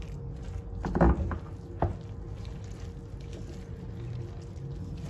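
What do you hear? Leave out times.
Wooden spoon stirring a thick, wet leek and flour mixture in a glass bowl, with scattered sharp knocks of the spoon against the glass.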